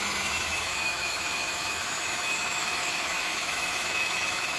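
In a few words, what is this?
electric drill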